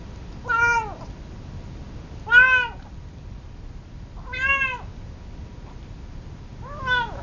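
Seal point Siamese kitten meowing while it eats: four short meows about two seconds apart, each rising and then falling in pitch.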